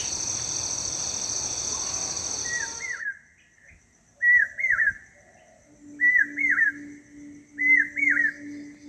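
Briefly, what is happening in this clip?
Several kinds of bird calling one after another: a dense, loud high-pitched twittering chorus.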